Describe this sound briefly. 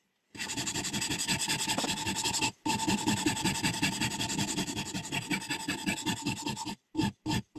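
A sharpening stone rubbed rapidly back and forth along a scissor blade on a guided sharpening system.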